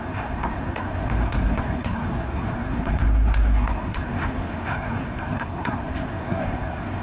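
About a dozen sharp, irregular clicks and ticks over a few seconds, with a brief low rumble in the middle.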